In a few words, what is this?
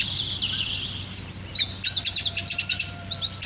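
songbird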